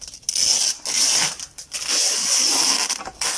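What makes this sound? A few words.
packing tape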